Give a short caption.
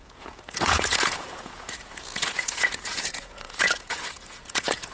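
Axe splitting firewood: a series of sharp, irregularly spaced strikes of the blade into wood.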